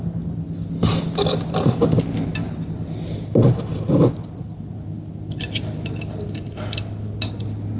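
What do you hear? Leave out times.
Handling of a plastic model airliner in its moulded plastic packaging tray: scattered plastic clicks, taps and scrapes.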